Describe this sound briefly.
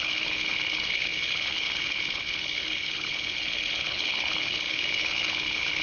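A steady high-pitched mechanical whirr, unchanging throughout.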